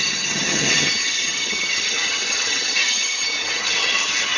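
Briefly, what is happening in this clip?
A long freight train of boxcars, hoppers and coal gondolas rolling steadily past.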